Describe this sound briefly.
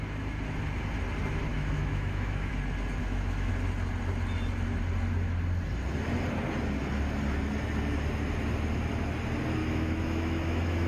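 A vehicle driving on a mountain road: steady engine and road rumble.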